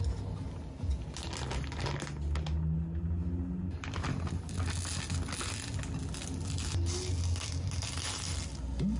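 Plastic sausage-packet crinkling and rustling as it is handled and torn open, in dense crackly bursts starting about one and a half seconds in.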